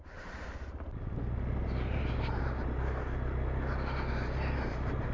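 Motorcycle riding over a rough, rocky gravel track, its engine holding a steady low hum from about half a second in, under wind noise on the microphone.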